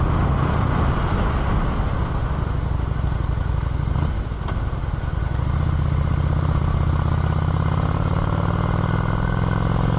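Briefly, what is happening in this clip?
Honda 650 motorcycle engine running under way, heard from the bike itself.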